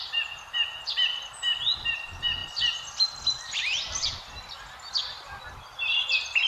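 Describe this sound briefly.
Many small birds chirping and trilling over one another, over a faint steady background hiss.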